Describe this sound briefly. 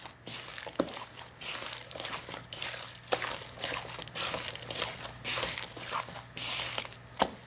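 Hand beating soft corn masa for tamales in a plastic bowl, working the oil in: a run of wet, irregular squelches and slaps, with a few louder smacks.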